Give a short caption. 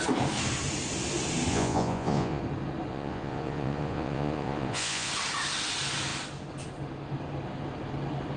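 Stockholm Metro C14 car, its traction motors disabled, rumbling into a station and coming to a stand.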